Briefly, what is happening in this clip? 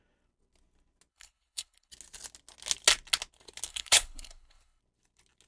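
Foil Pokémon booster pack wrapper crinkling and being torn open by hand, in two bursts of crackly tearing.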